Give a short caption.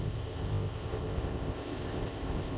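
Motorcycle engine running while riding along a village lane, under a heavy low wind rumble on the microphone, with a few light knocks.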